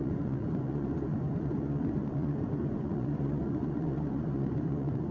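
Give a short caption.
Steady cabin noise of a Boeing 737 MAX 8 in cruise, heard from a window seat: a deep, even roar of rushing air and the CFM LEAP-1B turbofan engines.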